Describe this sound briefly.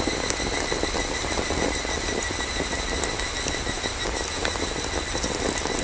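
Wood fire crackling in a small metal fire stand.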